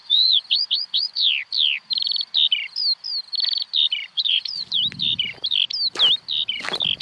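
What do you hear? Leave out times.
Birds chirping and singing: a quick, dense string of short whistled notes, many sweeping down in pitch.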